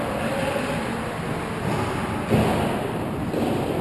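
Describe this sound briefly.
Indoor ice hockey rink during play.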